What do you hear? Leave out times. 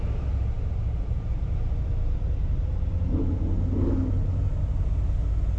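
Engine of a 1950s Chevrolet heard from inside its cabin, running with a low, steady rumble while creeping along in slow traffic.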